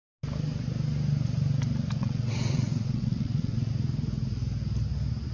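Outdoor background sound: a steady low rumble with a constant high, thin drone above it. The sound cuts out completely for about half a second near the start.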